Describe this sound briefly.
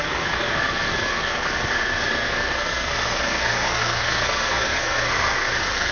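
Heavy truck's diesel engine idling steadily.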